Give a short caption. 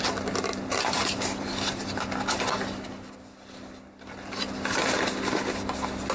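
Black foam packing insert and box being handled and pried apart around a battery charging hub.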